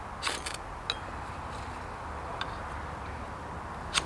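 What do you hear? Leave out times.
A knife's drop point scraped down a ferro rod to throw sparks onto wood shavings, made as a few short, sharp strokes.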